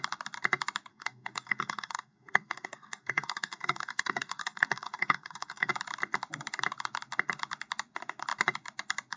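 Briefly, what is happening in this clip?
Steady, fast typing on an Ikki Aurora 68 mechanical keyboard fitted with lubed JWICK Aloe tactile switches, an FR4 plate and KAT Alpha keycaps: a rapid run of key presses.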